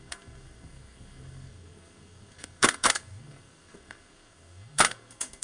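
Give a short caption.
Sharp, dry snaps of airsoft gunfire.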